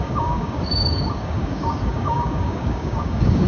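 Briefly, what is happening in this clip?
Oriental scops owl calling at night.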